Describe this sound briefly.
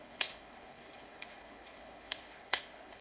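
A handful of sharp, separate clicks as a scored styrene plastic sheet is snapped apart along its scribed lines to free window openings and a side panel.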